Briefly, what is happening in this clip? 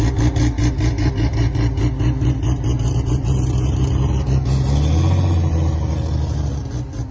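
Turbocharged Toyota 2JZ straight-six in a drag car, idling.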